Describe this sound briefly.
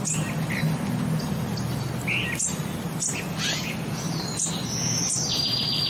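Birdsong that repeats as a loop.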